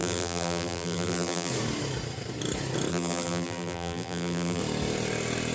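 Motorcycle engine running and revving, its note rising and falling again and again.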